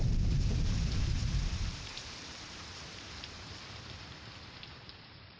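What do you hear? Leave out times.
Thunderstorm.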